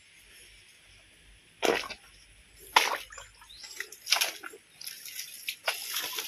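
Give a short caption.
Footsteps through a shallow forest creek and its leaf-littered bank.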